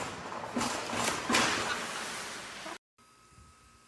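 A diver's splash into an indoor pool, echoing in the hall, loudest about one and a half seconds in and fading to a steady wash. It cuts off abruptly about three seconds in, followed by quieter background.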